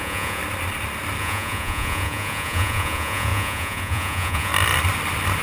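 Dirt bike engine running with a steady, uneven low rumble as the bike rides along, with wind noise on the microphone. It cuts in suddenly a moment in.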